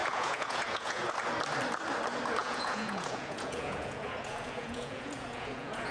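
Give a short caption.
Large-hall ambience during table tennis: scattered sharp clicks of table tennis balls on bats and tables from the surrounding tables, over a steady background of many voices.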